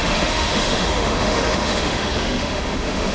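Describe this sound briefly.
Freight cars of a CSX manifest train rolling past close by at steady speed: a steady rumble of steel wheels on rail with clickety-clack over the rail joints and occasional faint high squeals.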